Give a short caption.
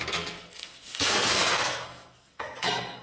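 Knocks and metallic clanks of steel tools and a leaf-spring piece being handled at a bench vise.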